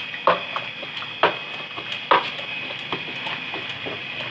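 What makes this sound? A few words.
whisk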